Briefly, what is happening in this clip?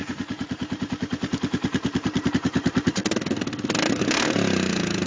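Polaris Sportsman 500 ATV's single-cylinder four-stroke engine idling with a steady, even pulse.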